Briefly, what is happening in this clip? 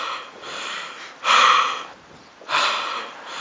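A person gasping for breath in a run of short, ragged gasps.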